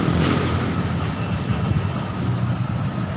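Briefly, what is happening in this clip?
Steady low rumble of road traffic, with a faint steady whine over it.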